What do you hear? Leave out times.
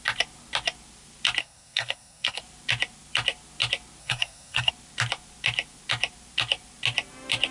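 Mechanical keyboard with Cherry MX Black Clear-Top (Nixie) linear switches, SA-profile ABS keycaps, an FR4 plate and an aluminium case.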